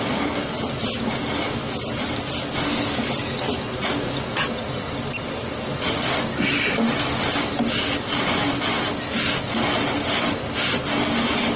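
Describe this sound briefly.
Sewer inspection camera's push cable being pulled back up the line: a steady rubbing and rasping with a few sharp clicks.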